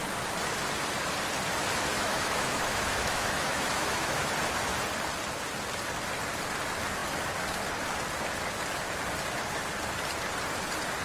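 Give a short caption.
Steady rain falling: an even, dense hiss with scattered drop ticks.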